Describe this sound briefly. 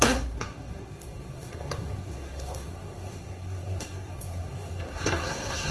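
Steel kitchenware being handled beside a pressure cooker.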